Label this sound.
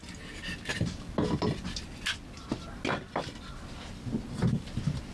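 tool strikes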